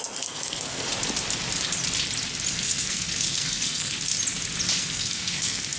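Rain falling steadily: a dense hiss dotted with many small drop ticks.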